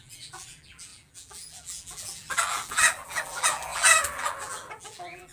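Backyard hens and roosters clucking, with a louder, harsh, scratchy stretch of noise from the flock from about two to four and a half seconds in.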